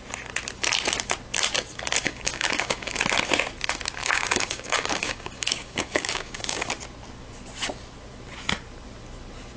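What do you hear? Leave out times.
A trading-card booster pack's shiny wrapper being torn open and crinkled in the hands.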